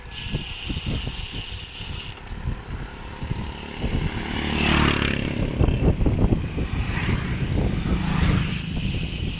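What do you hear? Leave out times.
Riding a bicycle: wind buffets the microphone with a gusty rumble, over the rattle and ticking of the bicycle's chain and freewheel.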